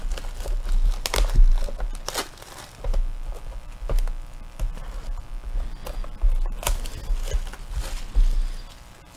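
Plastic shrink-wrap being torn and peeled off a cardboard trading-card box, in irregular crinkling crackles that die away near the end.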